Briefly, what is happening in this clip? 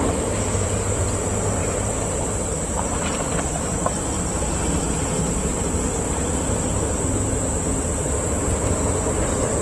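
Heavy Volvo tractor-trailer trucks rumbling by on a dirt haul road, diesel engines under load with the trailers rattling.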